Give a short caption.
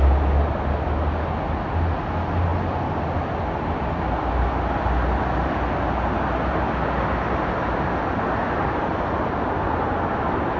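Distant expressway traffic in a heavy jam, a steady road noise.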